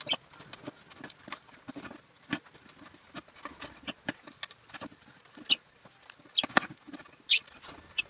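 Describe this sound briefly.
Thin bamboo strips and rings of a small bird cage clicking and tapping against each other as they are handled and fitted by hand: scattered light ticks.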